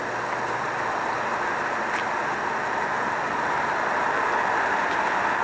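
Steady road traffic noise: a loud, even rush of passing vehicles.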